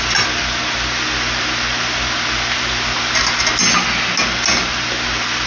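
Sharp clicks and knocks from handling the metal arm of a swing-arm lamp used as a camera mount: two near the start, then a cluster of four or five a little past the middle. Under them runs the steady hiss of an electric fan.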